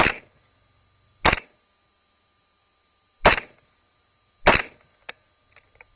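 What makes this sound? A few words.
gunshot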